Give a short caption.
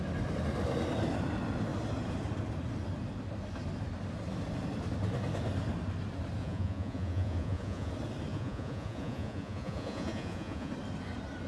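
Double-stack intermodal well cars of a fast freight train rolling past close by: a steady heavy rumble of steel wheels on rail with clickety-clack over the joints, swelling and easing as the cars go by, with a few faint squeals now and then.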